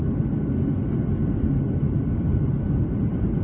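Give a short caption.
Steady cabin noise inside a Boeing 737-900 on descent: the CFM56-7B turbofan engines and rushing airflow make a constant low hum, with a few faint steady whine tones above it.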